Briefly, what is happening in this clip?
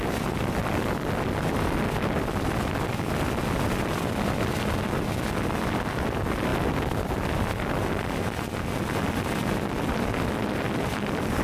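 Quadcopter's motors and propellers running steadily while it hovers, heard from the GoPro camera riding on the aircraft, mixed with wind noise on the microphone.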